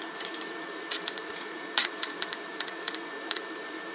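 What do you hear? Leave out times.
TIG torch tack-welding thin steel grill wire.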